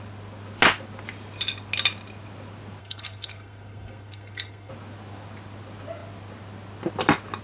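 Metal A/C compressor clutch-holding wrench clicking and clacking as its adjustable arms and pins are handled, with the sharpest click about half a second in. Near the end it is set down into its moulded plastic case with a few quick knocks.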